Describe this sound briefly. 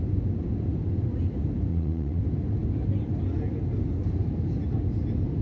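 Steady low drone of an airliner cabin in flight: engine and airflow noise heard from inside the aircraft, unchanging throughout.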